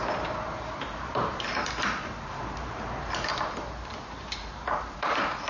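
Hand tools clicking and clinking against metal as a car's front suspension and hub are worked on by hand: a string of irregular light knocks, the loudest clunk about four and a half seconds in.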